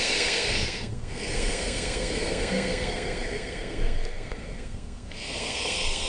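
Slow, deep breaths, heard as long hissing stretches of air a few seconds each, with short pauses about a second in and about five seconds in.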